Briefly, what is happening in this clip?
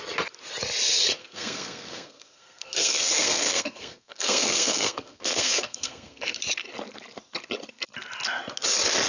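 People slurping ramen noodles and broth from bowls.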